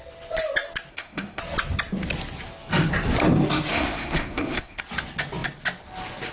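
Eight-week-old Dalmatian puppies' claws clicking and tapping on the floor: a string of sharp, irregular clicks, about twenty over five seconds.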